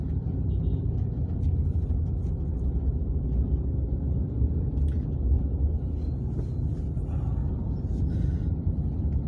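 Steady low rumble of a car's engine and tyre noise, heard from inside the cabin while driving in city traffic.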